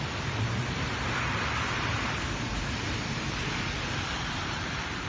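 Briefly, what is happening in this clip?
Steady hiss of road traffic and water on a flooded street.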